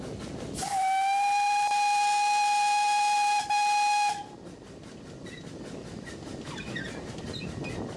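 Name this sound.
steam whistle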